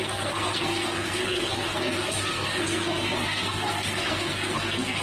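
Steady, continuous splashing of running water from a small garden water feature.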